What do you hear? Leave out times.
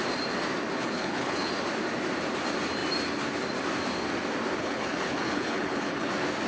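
Inside an R160A subway car running at speed: a steady, loud rumble of wheels on rail, with a steady low hum and a faint high squeal that comes and goes.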